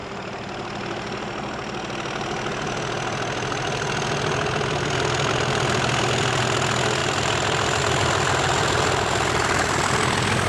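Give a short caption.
Class 37 diesel locomotives hauling a train towards the listener under power, with the deep engine sound and a thin turbocharger whistle growing steadily louder. The whistle climbs slowly in pitch as the train nears.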